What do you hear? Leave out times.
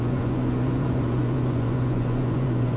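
Steady drone of a Beechcraft King Air F90's twin Pratt & Whitney PT6A turboprops and propellers, heard from inside the cockpit: a constant low hum at an even pitch.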